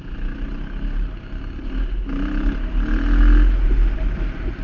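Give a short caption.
Off-road dirt bike engine running under load on a rough trail, its revs swelling and dropping several times, with a steady low wind rumble and rattle over the microphone.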